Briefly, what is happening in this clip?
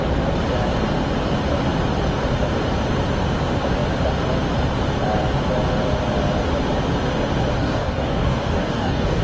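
Steady flight-deck noise of an Airbus A320 descending on approach: airflow and engine noise as an even, unbroken rumble, heaviest in the low range.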